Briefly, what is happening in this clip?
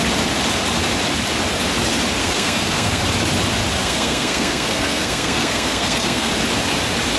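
Steady rain falling, an even hiss throughout, with a few faint taps.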